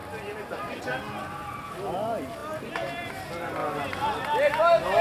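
Spectators' voices at a sports ground: several people talking and calling out, with louder shouting near the end.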